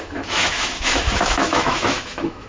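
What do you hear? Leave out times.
Packing being handled in a cardboard box: foam inserts and cardboard rustling and scraping in two spells.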